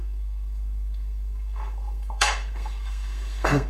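A single sharp clatter of kitchenware, a utensil or dish striking, a little over halfway through, over a steady low hum; a short voice sound comes near the end.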